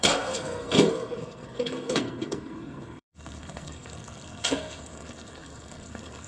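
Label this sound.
pot lid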